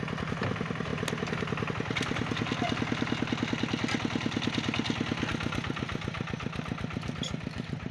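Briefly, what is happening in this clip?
Zubr 12 hp motor-tractor's single-cylinder diesel engine running with a steady, even chug as it pulls a trailer through soft ground.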